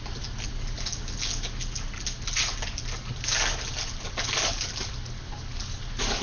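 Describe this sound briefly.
Foil wrapper of a Bowman baseball card pack crinkling and tearing as it is opened.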